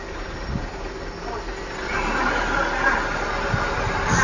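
A vehicle engine running steadily, with a few short knocks, and a louder rough noise joining about two seconds in.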